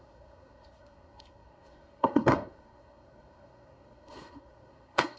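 Handling noises from craft pieces and tools on a tabletop: faint clicks, a louder scraping clatter about two and a half seconds in, a soft rustle, then a single sharp tap near the end.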